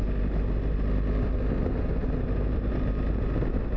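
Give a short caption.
Wind rushing over a helmet-mounted microphone, with the steady drone of a BMW R1300GS's boxer-twin engine underneath while riding at a constant speed.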